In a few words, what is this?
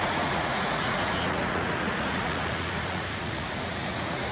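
surf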